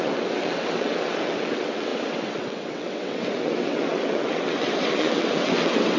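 Small ocean surf breaking and washing up the sand at the shoreline, a steady rush that grows louder with more hiss about four and a half seconds in as a wave comes in.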